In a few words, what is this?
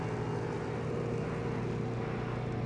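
utility vehicle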